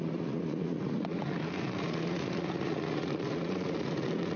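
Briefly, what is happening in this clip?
Junior dragster engines running loudly and steadily at the drag strip.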